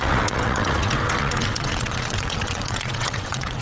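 Road traffic on the highway behind: a passing car's tyre and engine noise, loudest at the start and fading away over the first couple of seconds, over a steady low traffic rumble with scattered light clicks.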